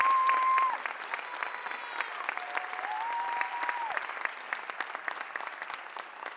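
Audience applauding, with two long held whoops over the clapping, one at the start and one in the middle. The clapping thins out and fades near the end.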